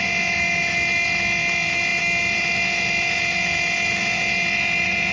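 Small DC motor resting on a plastic controller case, running at a constant speed under PWM speed control, its vibration buzzing through the case as a steady whine of several even tones.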